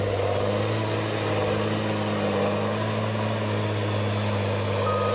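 Diesel engine of a Tigercat 635D skidder running steadily with a deep, even hum. The sound changes abruptly shortly before the end.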